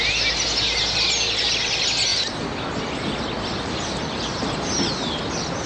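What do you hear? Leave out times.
Many birds chirping and twittering in quick, overlapping calls.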